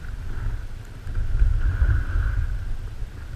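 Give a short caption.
Wind rumbling on the microphone and a snowboard sliding and scraping over groomed snow.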